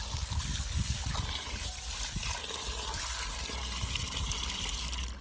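Tap water running into a steel pot of callaloo leaves, splashing as the leaves are washed by hand. The flow stops near the end.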